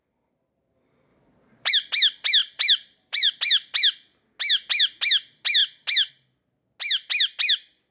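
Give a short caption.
Indian ringneck parakeet (rose-ringed parakeet) giving loud, harsh squawking calls in rapid runs of three to six, with short pauses between the runs.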